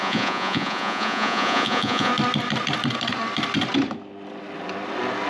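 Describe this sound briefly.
Electric wood lathe running with a bark-covered log spinning, the carbide turning tool chattering against the bark in rapid ticks.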